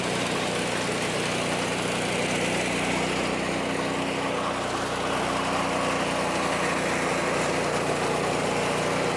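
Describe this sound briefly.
Lucas Mill portable swing-blade sawmill running steadily, its engine driving the circular blade along a Douglas fir log as it saws.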